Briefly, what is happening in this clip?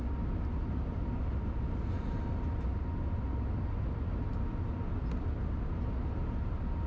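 Cabin noise of an Airbus A350-900 taxiing, heard from inside beside the wing: its Rolls-Royce Trent XWB engines running at taxi power give a steady low rumble with a thin steady whine over it.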